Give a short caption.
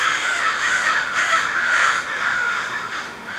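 American crows cawing in repeated runs of caws.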